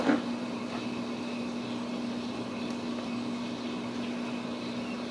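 Steady background hum and hiss of room noise, with one brief short sound just after the start.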